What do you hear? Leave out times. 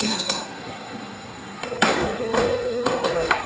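Automatic scaffolding-pin forming machine cycling.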